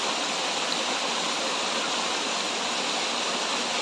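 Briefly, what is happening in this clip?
A small, shallow stream running steadily over rocks, an even wash of water sound.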